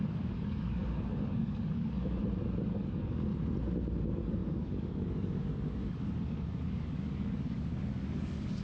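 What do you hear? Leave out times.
Wind rushing over the microphone of a motorcycle at road speed, over the steady drone of the Kawasaki Z300's parallel-twin engine.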